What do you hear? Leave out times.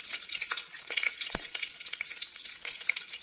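Whole small shallots and mustard seeds frying in hot oil in an aluminium pressure cooker.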